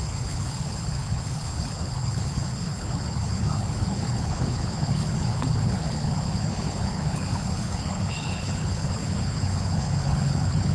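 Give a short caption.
Steady insect chorus in the forest canopy, a continuous high buzz at two pitches, over a low background rumble.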